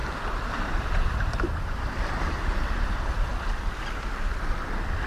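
Steady wind rushing over the microphone on open water, with a low buffeting rumble and the wash of small waves.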